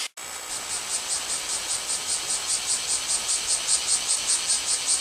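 Cicadas calling in a rhythmic, pulsing high-pitched chorus of about five or six pulses a second. A short dropout breaks it just under half a second in.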